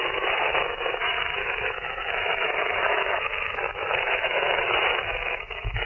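Static from a web SDR receiver tuned to the 27 MHz CB band in upper sideband (USB): a steady hiss squeezed into a narrow voice-band passband, with no station heard clearly.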